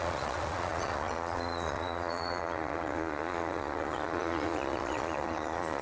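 Outdoor nature ambience: a steady hiss with faint, scattered bird chirps and calls, fading out near the end.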